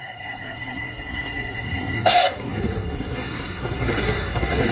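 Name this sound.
train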